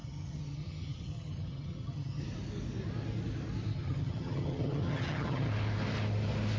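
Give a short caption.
Antonov An-2 biplane's nine-cylinder Shvetsov ASh-62IR radial engine and propeller at takeoff power, growing louder as the aircraft climbs out past.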